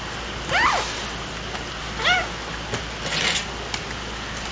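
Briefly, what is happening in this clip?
Young kitten mewing repeatedly.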